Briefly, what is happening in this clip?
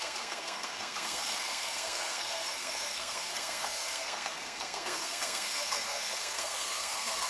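Large vertical band saw running, its blade ripping lengthwise through a log with a steady hissing whir.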